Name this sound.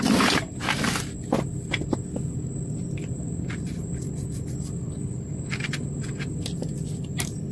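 chainsaw parts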